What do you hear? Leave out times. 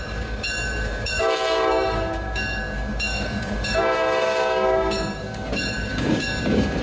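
Diesel locomotive air horn sounding the grade-crossing signal: two long blasts, a short one and a long one, each a multi-note chord. A crossing bell rings through the later part.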